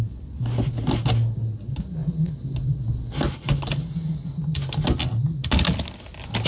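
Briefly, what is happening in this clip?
Small metal flathead screwdriver prying at a plastic trim cover around an electric car's charging socket: a series of sharp clicks and plastic snaps.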